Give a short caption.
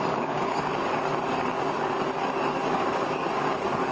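Horizontal boring mill running.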